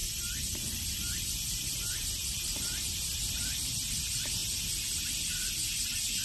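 Steady high-pitched chirring of insects in the grass, with faint short chirps recurring about every half second to second over a low rumble.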